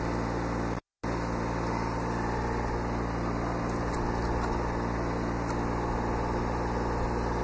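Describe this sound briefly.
Kubota B7100 subcompact tractor's three-cylinder diesel engine running while the backhoe is worked.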